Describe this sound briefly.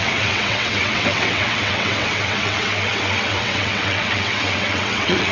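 Beef ribs sizzling on a hot grill pan: a steady hiss over a low hum.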